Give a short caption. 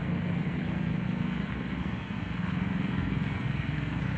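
Steady rush of water flowing through a concrete irrigation canal.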